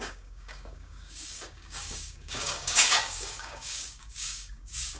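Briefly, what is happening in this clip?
Short straw hand broom sweeping a concrete floor.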